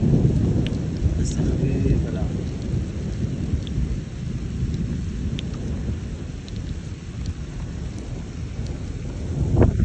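Thunderstorm: steady heavy rain under a low rolling rumble that swells near the start and again near the end, with scattered sharp ticks of drops striking.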